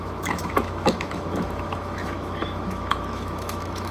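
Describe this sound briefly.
Scattered cracks and crunches of cooked lobster and shrimp shells being broken, peeled and snipped with kitchen shears, with chewing close to the microphone.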